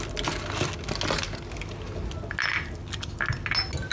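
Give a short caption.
A stirrer clinking over and over against the inside of a ceramic cup as a drink is stirred, each clink ringing briefly, in two spells. There are a few separate knocks of tableware being handled and set down.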